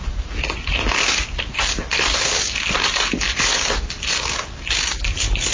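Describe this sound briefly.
A cat crunching on a dried fish with its side teeth: loud, close crunches that come in irregular bursts.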